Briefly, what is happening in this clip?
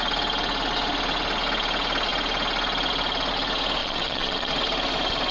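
Hyundai excavator's Cummins four-cylinder diesel engine running steadily at idle, just after a full overhaul.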